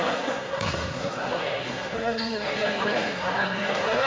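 Volleyballs being hit by hands and bouncing on a gym floor, with a sharp smack about a second in and another near the end, amid players' voices echoing in a large sports hall.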